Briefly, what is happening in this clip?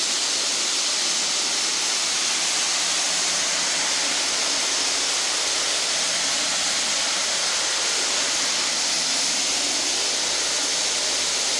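Soybeans streaming down a sheet-metal spiral seed separator and pouring into a tub as they are cleaned: a steady, even rushing hiss.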